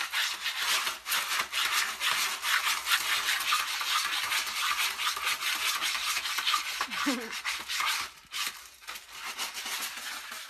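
Cat digging and raking pellet litter in a plastic litter tray: a dense run of rapid gritty scratches that pauses briefly about eight seconds in and fades near the end.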